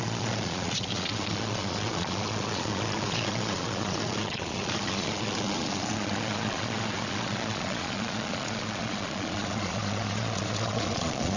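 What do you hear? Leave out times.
Toyota HiAce van's engine running low and steady as it crawls slowly through a shallow rocky stream, with running water and a few clicks of stones under the tyres.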